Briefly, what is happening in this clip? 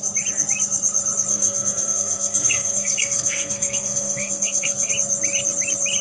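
A cricket trilling steadily in a rapid, even pulse, over the low hum of the incubator's electric fans. Clusters of short high peeps come and go on top.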